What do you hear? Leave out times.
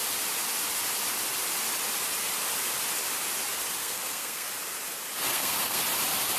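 Small woodland waterfall rushing into a plunge pool: a steady wash of water noise.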